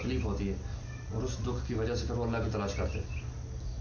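Speech only: a voice talking in short phrases with pauses, over a steady low hum.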